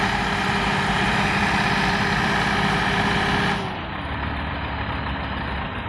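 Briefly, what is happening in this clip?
Tractor diesel engine running at high revs under heavy load as it hauls a sand-loaded trolley out of a pit, the front wheels lifting with the strain.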